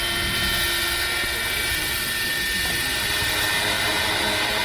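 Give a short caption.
Large five-blade radio-controlled helicopter in flight.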